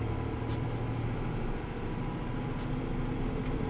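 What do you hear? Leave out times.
Truck engine running steadily as the truck drives over a snow-packed road, heard from its hood, with tyre and road noise underneath.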